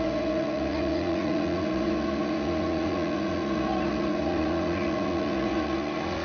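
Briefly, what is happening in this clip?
Muscle car engine held at high revs during a burnout, its rear tires spinning in their own smoke.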